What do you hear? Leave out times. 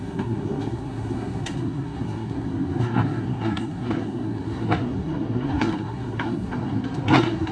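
JCB backhoe loader's diesel engine running steadily under load while its backhoe bucket digs and prises rock out of a bank, with irregular clanks and cracks of stone and steel bucket striking rock.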